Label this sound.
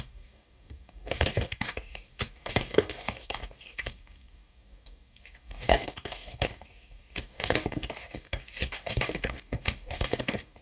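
playing cards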